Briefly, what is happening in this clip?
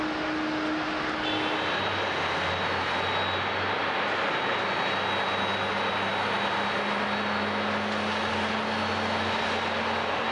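Jet engine noise of a Japan Airlines Boeing 737-800 landing: its CFM56 turbofans give a steady roar with a thin high whine through touchdown and the rollout.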